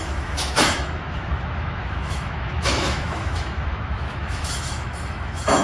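A large engine idling with a steady low rumble. Three short hissing bursts come over it, about two to three seconds apart.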